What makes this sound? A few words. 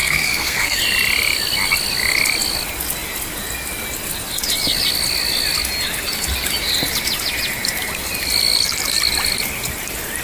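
frog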